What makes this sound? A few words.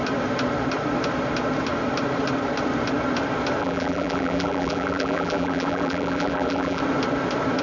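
machine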